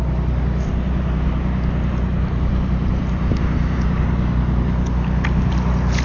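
Boat's motor idling steadily under small clicks of a striped bass being unhooked by hand. About six seconds in, a short louder splash as the fish is released back into the water.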